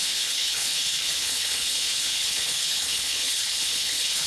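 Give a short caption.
Belt grinder running on a 120-grit belt with a steel bowie blade pressed against it, a steady loud hissing grind.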